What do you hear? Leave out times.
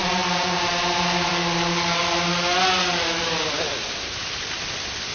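DJI Phantom 3 Professional quadcopter's propellers and motors buzzing at a steady pitch while it hovers low.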